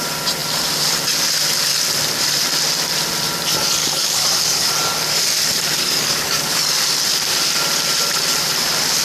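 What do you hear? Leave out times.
A sailboat's bow wave rushing and splashing along the hull, in surges, with wind on the microphone and a steady low hum underneath.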